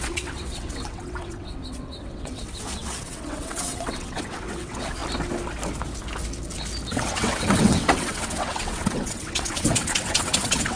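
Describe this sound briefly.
Water sloshing and splashing in a plastic kiddie pool as several dogs wade, drink and move about in it, in uneven bouts of crackling splashes.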